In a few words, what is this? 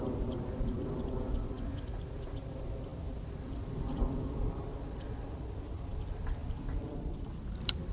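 fishing reel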